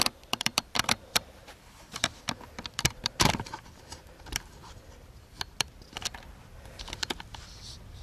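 Irregular clusters of sharp clicks and taps: handling noise from the camera being moved and re-aimed.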